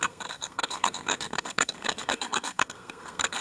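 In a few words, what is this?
magnesium fire starter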